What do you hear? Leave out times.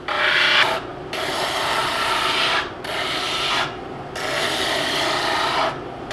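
Drum sander with 36-grit paper abrading a laminated wooden kayak paddle blade as it is pushed across the spinning drum. It makes a coarse hiss in about six passes, with short dips between them and the later passes longer, over the sander's steady hum. The sanding is levelling the blade's power face flat.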